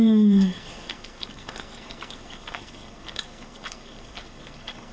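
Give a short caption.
Acoustic guitar notes die away.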